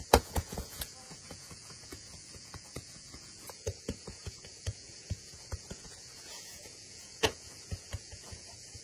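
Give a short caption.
Fingers and knuckles pressing flatbread dough against a wooden board, making rapid soft thudding taps.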